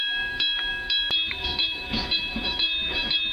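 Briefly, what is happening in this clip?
Japanese level-crossing bell ringing in quick, even strikes, an old-style crossing bell.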